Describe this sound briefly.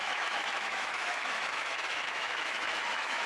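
Large arena crowd applauding, a dense, steady clapping.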